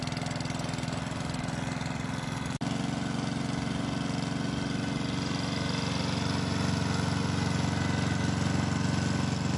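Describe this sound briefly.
Small lawnmower engine running steadily, with sand poured into its crankcase oil.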